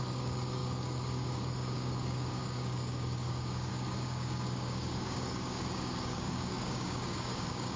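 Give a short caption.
Piper Lance's six-cylinder piston engine and propeller droning steadily in flight, heard from inside the cockpit.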